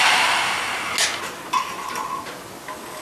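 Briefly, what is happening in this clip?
A hand file rasping across a steel rod clamped in a bench vise, in runs of quick strokes with short pauses between them, the rod ringing with a high tone under the file.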